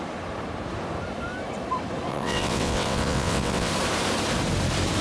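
Ocean surf: waves washing in and breaking on a sandy beach. About halfway through the rush grows suddenly louder and hissier, with a wave breaking close by.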